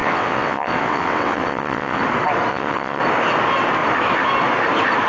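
Waterfowl calling: two short, loud calls about a second and a half apart, then a few fainter ones, over steady background noise.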